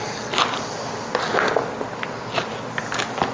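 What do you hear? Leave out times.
Spoon stirring a wet mix of bread cubes, flour and milk in a large mixing bowl: irregular scrapes and knocks of the spoon against the bowl.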